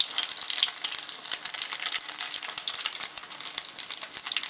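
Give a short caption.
A metal fork clicking against a ceramic bowl as eggs are beaten, scattered taps over a faint steady hum.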